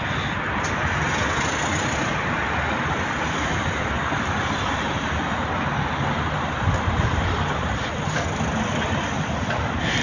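Steady noise of road traffic passing, with a low rumble that swells briefly about seven seconds in.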